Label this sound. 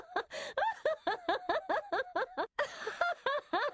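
laughter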